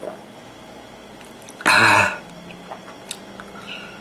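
A man coughs once, short and loud, about two seconds in, just after gulping carbonated Fanta.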